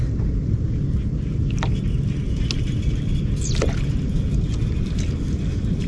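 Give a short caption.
Bass boat's bow-mounted electric trolling motor running with a steady low hum, under a low rumble, with scattered light clicks and taps.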